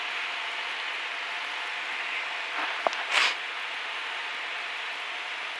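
Steady cabin noise of a Cessna 152 rolling out on the runway after touchdown, its four-cylinder engine at idle. A brief click and a short rush of noise come about three seconds in.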